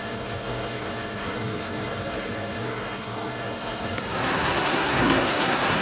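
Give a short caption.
Steady rush of heavy rain and muddy floodwater pouring down a street.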